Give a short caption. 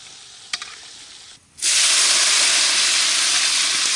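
Vegetables deep-frying in sunflower oil in a wok, with a skimmer stirring. A faint hiss comes first.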